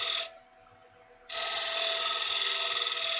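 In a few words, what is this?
wood lathe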